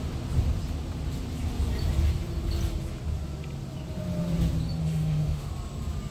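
City bus in motion, heard from inside the cabin: a steady low rumble of motor and road noise, with a humming tone that rises and falls in pitch in the second half.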